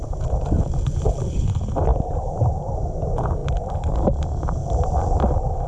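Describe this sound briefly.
Muffled underwater sound of lake water surging over a pebble bed, heard through a submerged camera's housing: a steady low rumbling churn with many scattered small clicks and ticks.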